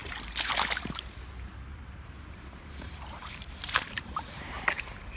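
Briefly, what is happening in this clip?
Rubber wellington boots wading through shallow muddy water.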